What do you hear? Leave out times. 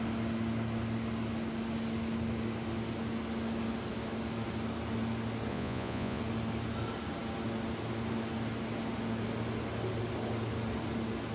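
Alstom R160A subway car standing at the platform with its doors open, its ventilation and electrical equipment giving a steady low hum with a held tone.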